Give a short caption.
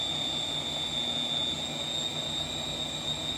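Small bullet-style food processor running steadily with an even, high whine while it grinds a thick walnut and garlic dip.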